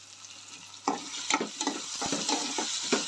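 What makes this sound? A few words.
frying food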